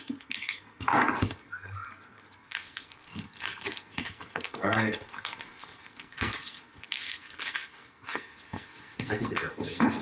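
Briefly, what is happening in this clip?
Hands handling and opening a cardboard trading-card box on a tabletop: a string of irregular knocks, clicks and scrapes as the box is gripped and its lid worked off.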